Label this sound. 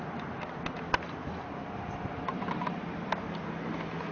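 ambient noise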